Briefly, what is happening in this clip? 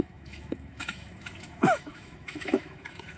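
A few short, throaty vocal sounds.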